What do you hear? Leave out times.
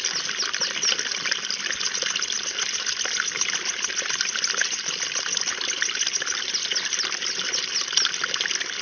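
Running water trickling and splashing steadily, a dense patter of small splashes over a continuous rush.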